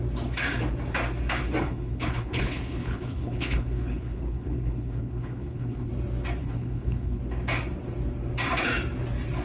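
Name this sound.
laundry machine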